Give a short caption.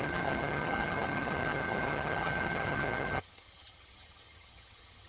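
Unclebucks Larva large-format 3D printer running: a steady whirring hiss with a steady high whine.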